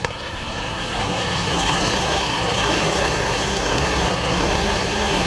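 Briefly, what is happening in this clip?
Go-kart engine heard up close from an onboard camera during a race, its pitch climbing slowly as the kart accelerates down the straights.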